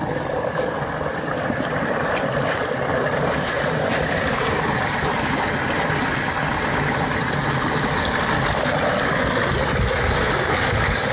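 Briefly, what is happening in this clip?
Small woodland brook rushing and splashing over rocks, growing louder as the microphone nears the water.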